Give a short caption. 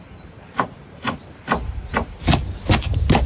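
Knife chopping fresh herbs on a wooden cutting board.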